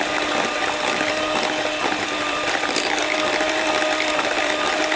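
Electric hand mixer running steadily at one speed, its beaters whipping a runny egg-and-sugar batter in a glass bowl.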